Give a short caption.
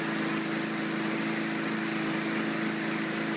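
Tecumseh 6.5 hp single-cylinder four-stroke engine on a Ryobi push mower running steadily with the blade turning. The mower is vibrating a lot because one tip of the blade is broken off, putting it out of balance.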